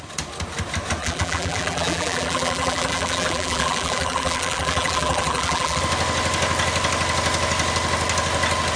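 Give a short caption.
Electric domestic sewing machine stitching through fabric.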